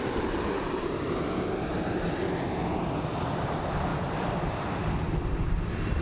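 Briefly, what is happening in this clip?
McDonnell Douglas MD-82 airliner's two rear-mounted Pratt & Whitney JT8D turbofans on landing approach as the jet passes close by.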